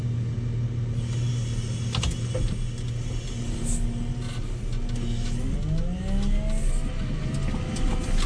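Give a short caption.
Volvo L60H wheel loader's diesel engine heard from inside the cab while pushing snow, its revs rising and falling repeatedly.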